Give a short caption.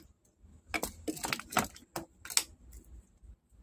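Irregular clicks, taps and light clatter of small tools being handled on a workbench, coming in quick clusters with short gaps.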